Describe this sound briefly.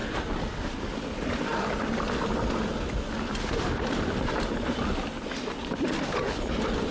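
Mountain bike rolling fast down a dirt trail: tyres on the dirt, with the chain and frame rattling over bumps in frequent sharp knocks, and wind rushing over the microphone.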